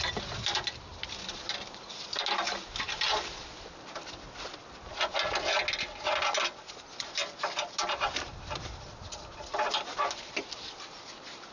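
Metal spring buckles on a polyester mounting strap clinking and rattling against a steel tire carrier as the strap is wrapped around it, in several short clusters of clicks.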